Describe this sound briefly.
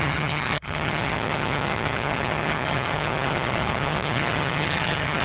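A passenger launch's engine running steadily.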